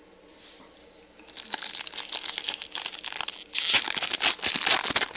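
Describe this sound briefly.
Foil trading-card pack wrapper being torn open and crinkled by hand.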